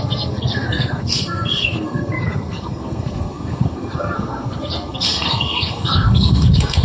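Small birds chirping, many short chirps one after another. About six seconds in, a low rumbling noise comes up and grows loud, drowning the birdsong toward the end.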